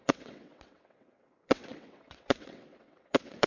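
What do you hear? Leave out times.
Aerial fireworks bursting overhead in a long run of sharp bangs, often several in quick succession, each trailing a short echo.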